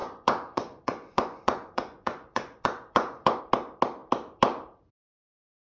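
One person clapping hands steadily, about three claps a second, seventeen claps in all, stopping about five seconds in.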